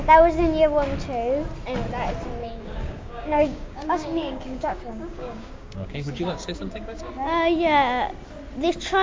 Main hall Chinese art display 3/4R
UK, 21 March, ~15:00